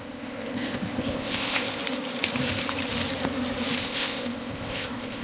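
Honeybees buzzing steadily in a dense hum as their colony's combs are cut out of the nest, with occasional brief rustling.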